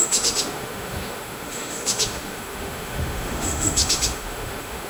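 A small bird calling in three short bursts of high chirps, about two seconds apart. Each burst is a pair of thin notes followed by a quick run of sharper ones.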